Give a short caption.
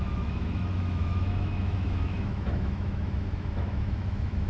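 John Deere 350D LC excavator's diesel engine running under load with a steady whine, while asphalt chunks are dumped from its bucket into a steel dump trailer.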